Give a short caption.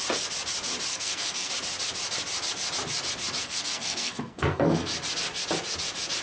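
Hand block sanding of FeatherFill G2 polyester primer on a car hood: long sanding blocks dragged back and forth make a continuous dry, scratchy rasp of quick strokes.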